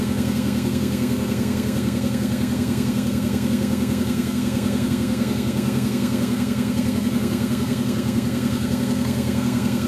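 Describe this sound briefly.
An engine idling steadily, an even, unchanging hum.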